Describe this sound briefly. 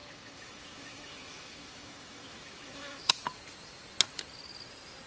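Insects buzzing and a steady high insect trill, with faint bird chirps.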